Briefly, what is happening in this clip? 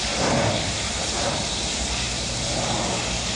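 Water spraying from a hose onto a pickup truck and the wet ground, a steady hiss, over a low steady hum.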